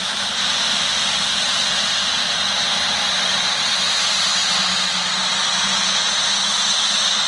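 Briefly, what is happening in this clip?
Three-engine Dassault Falcon 7X business jet taxiing close by: its turbofans run with a loud, steady rush and a high whine.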